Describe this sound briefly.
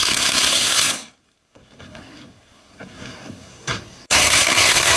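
Cordless drill running in long loud stretches, boring holes into pallet-wood boards with a twist bit. In the last two runs its whine dips and recovers as the bit bites into the wood.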